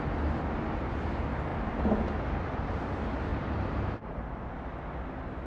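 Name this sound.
road traffic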